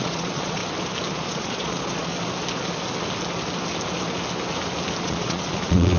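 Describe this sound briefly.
Steady rain falling.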